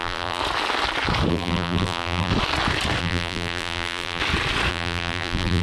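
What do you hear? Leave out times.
Mountain bike riding over a packed-snow trail: a steady crackling hiss from the tyres on the snow, with irregular low thumps.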